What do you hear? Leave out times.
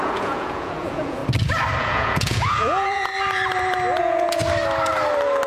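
Kendo kiai.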